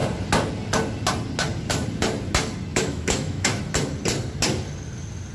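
Steady hammering: about fifteen sharp hammer blows, roughly three a second, stopping about four and a half seconds in.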